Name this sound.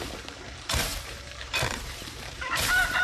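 rooster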